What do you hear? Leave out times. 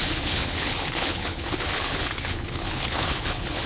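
Newspaper crackling and rustling in irregular handfuls as it is folded around a bundle of dried fish, with plastic bags rustling, over a steady low rumble.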